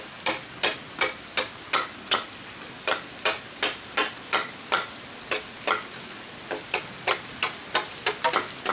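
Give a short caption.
A blade chopping hollow bamboo.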